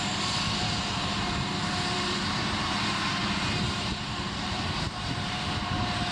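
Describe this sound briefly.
Claas Jaguar forage harvester chopping rye, its engine and chopper running with a loud, steady drone and a steady whine on top, with the tractor hauling the silage trailer alongside.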